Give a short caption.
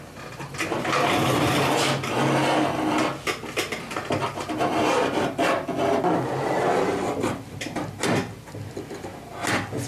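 Hand tools and a thin steel sheet handled on a wooden workbench: scraping, rubbing and light knocks as the sheet is marked out with dividers and a square.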